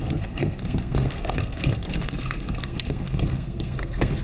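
Glue and shaving-cream slime mixture being stirred and worked by hand in a plastic bowl: irregular soft clicks and taps, over a low steady hum.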